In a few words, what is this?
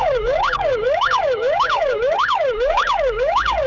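siren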